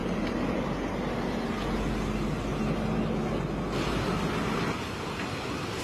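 Steady rushing noise of wind on the microphone over surf, with a faint low hum in the first half. The hiss turns brighter about three and a half seconds in.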